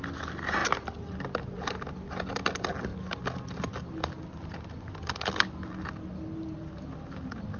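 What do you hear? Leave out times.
A puppy chewing and pawing at a thin clear plastic cup: the plastic crinkles, clicks and scrapes in irregular bursts.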